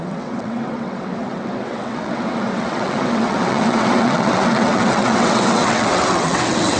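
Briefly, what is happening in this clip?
Eurostar Class 373 (e300) high-speed electric train passing through a station without stopping.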